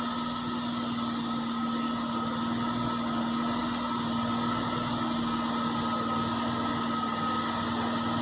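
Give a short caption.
Loaded logging truck's engine and drivetrain running with a steady whine, growing a little louder as it approaches.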